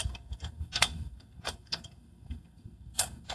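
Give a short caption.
Irregular sharp metal clicks and taps as the black metal heatsink clamp plates of a fat PS3 are handled and set in place on its metal shield.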